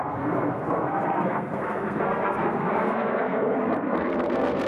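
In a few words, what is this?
jet aircraft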